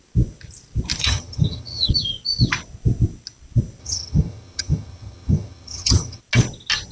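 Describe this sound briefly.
Small bird chirping faintly.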